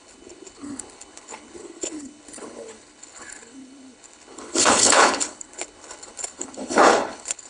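Domestic pigeons cooing faintly in their coops, with two short, loud bursts of rustling noise about four and a half and six and a half seconds in.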